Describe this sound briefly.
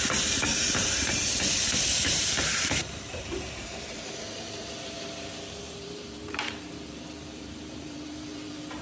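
Vintage stroke belt sander's abrasive belt running against a wooden chopping board under a spring-loaded pressure pad: a loud steady hiss with regular sharp ticks.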